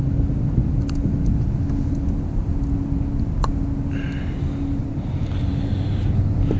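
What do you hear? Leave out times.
A boat motor running steadily: a low rumble with an even hum, broken by a couple of faint clicks while a jig is worked out of a walleye's mouth.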